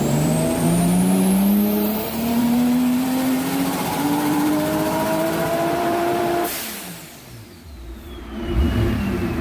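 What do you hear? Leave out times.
Turbocharged Toyota Supra 2JZ straight-six, run on a chassis dyno through a catted exhaust with a wastegate screamer pipe.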